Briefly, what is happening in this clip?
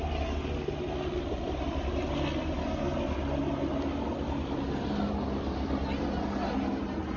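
A steady low rumble throughout.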